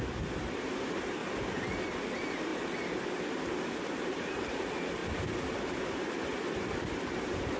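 A steady rushing hiss, with faint scratching of a ballpoint pen writing a short phrase on notebook paper and underlining it.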